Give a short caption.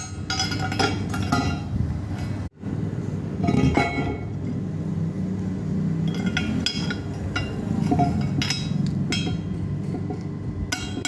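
Chipping hammer striking steel to knock slag off fresh arc-welded seams.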